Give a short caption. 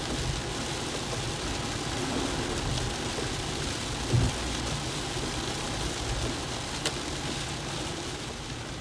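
Steady road noise heard from inside a car driving in the rain: tyres on wet road and rain on the car over the running engine.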